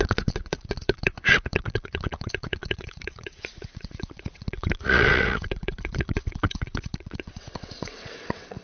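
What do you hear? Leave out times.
Fingers tapping and scratching rapidly on a small turned wooden cup held close to the microphones.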